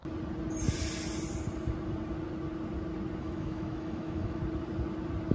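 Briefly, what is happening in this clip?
TransPennine Express train close by.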